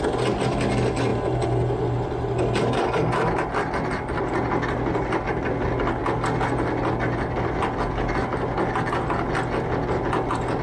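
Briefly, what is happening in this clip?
Bench drill press running, its bit boring holes through clamped plywood: a steady motor hum with a fast rattle of the cutting, louder in spells.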